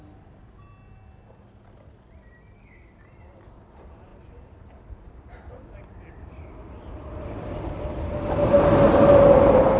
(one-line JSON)
{"title": "essen, train passing - essen, railroad crossing", "description": "train passing, cars start.\nrecorded june 21st, 2008.\nproject: \"hasenbrot - a private sound diary\"", "latitude": "51.44", "longitude": "7.12", "altitude": "86", "timezone": "GMT+1"}